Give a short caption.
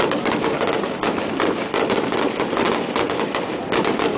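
Aerial fireworks bursting overhead: many sharp, irregular crackling pops from exploding shells and crackle stars, one hard on another, over a continuous low rumble of the bursts.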